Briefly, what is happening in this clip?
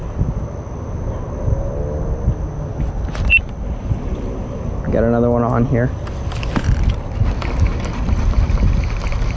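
Low rumble of wind on a body-worn microphone, with a few handling knocks and clicks. Late on comes a brief wordless hum of a man's voice.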